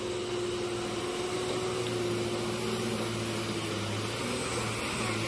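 Engine of a loaded cargo truck working steadily under load as it climbs a steep, muddy slope: a constant engine drone with a held whine over it.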